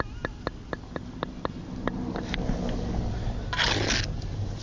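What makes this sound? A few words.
ticking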